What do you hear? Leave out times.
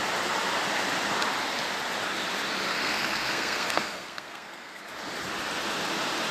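Steady rain falling, an even hiss of many drops.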